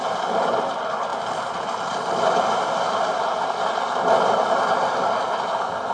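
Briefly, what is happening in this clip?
Game sound played through the MSI GS73VR laptop's built-in speakers: a steady rushing ambience with clattering and some louder swells, with little bass.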